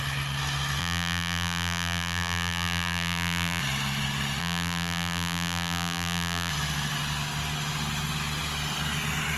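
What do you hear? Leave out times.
Tractor engines running steadily under load, towing a heavily loaded sugarcane trolley out of soft ground.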